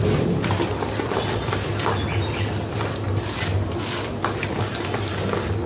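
A bare hand squishing and stirring a thick yogurt-and-spice marinade in a metal bowl: irregular wet squelches and small smacks, with two sharper clicks about one and a half seconds in and again a second and a half later.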